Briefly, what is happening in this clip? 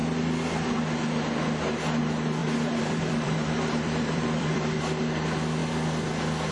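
Bus engine running steadily under way, heard from on board, with a constant low hum and road noise.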